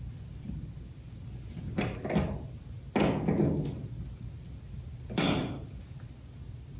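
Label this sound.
screwdriver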